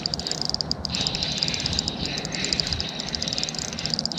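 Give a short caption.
A steady chorus of frogs calling, a fast pulsing trill that carries on without a break.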